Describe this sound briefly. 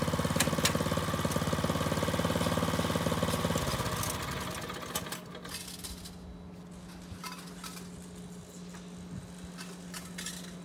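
Kubota TR70 walk-behind tiller's 6.2 hp single-cylinder engine running steadily.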